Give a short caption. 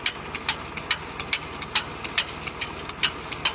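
Tractor diesel engine running steadily while it drives a belt-driven water pump through its PTO shaft, with fast, even clicking throughout.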